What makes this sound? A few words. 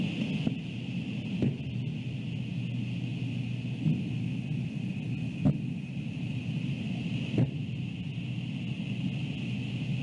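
fireworks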